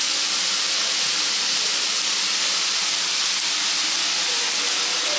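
Raw minced beef sizzling in hot oil in a wok as handfuls are dropped in: a steady hiss.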